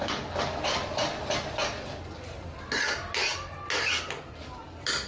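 Steel spoon stirring cooked rice and milk in an aluminium pressure cooker pot, scraping against the pot about twice a second. In the second half come a few sharper, louder knocks of the spoon on the pot.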